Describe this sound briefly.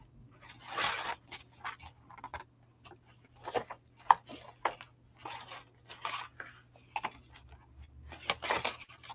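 Paper rustling and crinkling in short, irregular handling sounds as hands move a loose paper tag and turn the layered pages of a handmade junk journal.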